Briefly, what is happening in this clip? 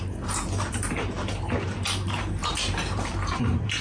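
Close-up eating sounds: wet chewing, lip smacks and slurping of miswa noodle soup from a spoon, with many short clicks throughout.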